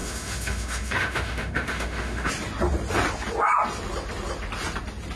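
Excited dogs whining and barking as they greet their returning owner, with one loud, short bark a little past halfway.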